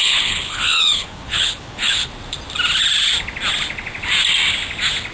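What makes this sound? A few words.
bowerbird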